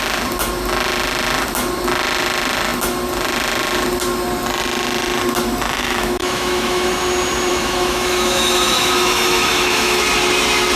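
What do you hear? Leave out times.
Arc welding on a hand-made sheet-steel motorcycle fuel tank.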